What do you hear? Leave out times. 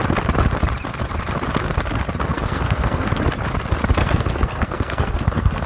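Wind buffeting the microphone in irregular gusts, over the sound of a Toyota Tacoma pickup driving across a dusty dirt flat. The rumble swells and eases a few times.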